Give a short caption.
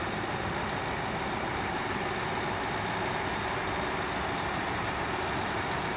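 Heavy Mercedes-Benz Actros truck diesel engines running steadily, with a constant low rumble and no pass-by swell.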